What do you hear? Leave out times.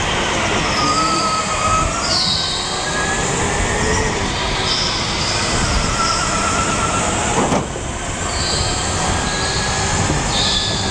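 Whine of a Sodi RSX electric kart's motor, its pitch rising and falling as the kart accelerates and slows. Short high tyre squeals come through the corners.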